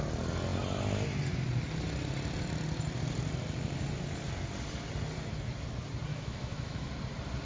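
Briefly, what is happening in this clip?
City street traffic.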